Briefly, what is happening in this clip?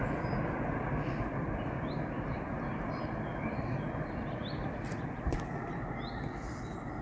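Rumble of a train running away into the distance on the main line, slowly fading, with small birds chirping.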